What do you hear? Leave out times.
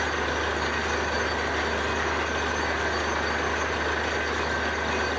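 Truck-mounted borewell drilling rig running steadily while drilling, slurry welling up at the bore: a heavy, unchanging engine drone with a broad hiss and a thin constant high whine over it.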